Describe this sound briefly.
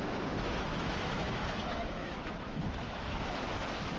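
Baltic Sea surf washing onto a sandy beach: a steady rush of breaking waves that swells and eases. Wind buffets the microphone.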